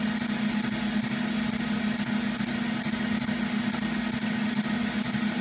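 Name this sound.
computer mouse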